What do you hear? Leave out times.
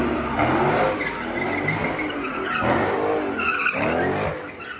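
Cars doing burnouts and donuts: engines revving hard, the revs rising and falling again and again, while the spinning tyres squeal and skid.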